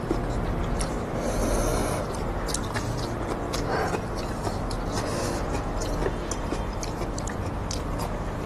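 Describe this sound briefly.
A person chewing and biting mouthfuls of Mie Sedaap Korean-style spicy chicken mi goreng instant noodles, heard close on a clip-on microphone. A few sharp clicks are scattered through, over a low steady hum.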